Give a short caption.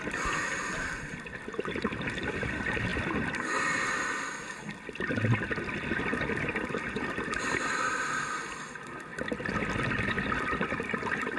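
Scuba breathing heard through an underwater camera.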